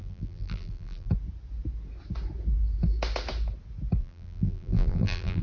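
Handling noise of a handheld camera: a low rumble with irregular soft thumps and clicks.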